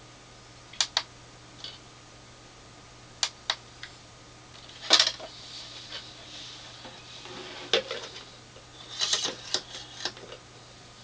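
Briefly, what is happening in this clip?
Scattered sharp plastic clicks and taps as a Sylvania SRT702A 7-inch portable LCD TV and its mount are handled and fitted together.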